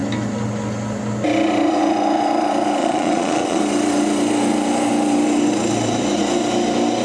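Wood lathe running with a steady hum while a turning tool hollows the inside of a green arbutus goblet. About one and a half seconds in, the tool bites and a steady scraping cut starts and holds.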